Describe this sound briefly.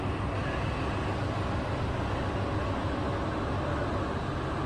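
Inside a Santiago Metro NS-93 rubber-tyred train running at speed: a loud, steady rumble of the running gear and motors, even throughout.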